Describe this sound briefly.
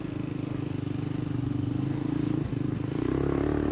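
Predator 212cc Hemi single-cylinder engine of a Trailmaster MB200 mini bike running hard on a dirt trail, revving up and dropping back several times as the throttle is opened and closed. There are short rattles and knocks as the bike goes over rough ground.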